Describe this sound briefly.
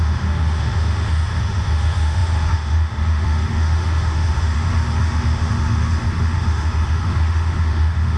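Steady low drone of a car's engine and tyre noise at highway speed, heard from inside the car.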